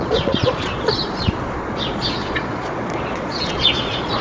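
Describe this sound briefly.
Brown laying hens clucking quietly as they feed, with a few sharp taps of beaks striking a metal bowl. Frequent short high chirps run throughout.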